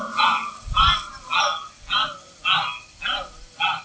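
Short, quiet vocal bursts repeating about twice a second in a steady rhythm.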